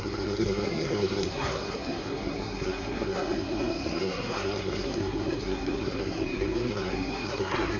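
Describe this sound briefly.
IECHO PK0705 Plus flatbed cutting plotter running: a steady machine hum and whir with a few light clicks from the cutting head.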